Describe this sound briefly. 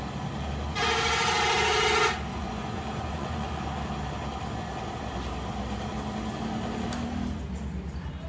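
Steady machine hum.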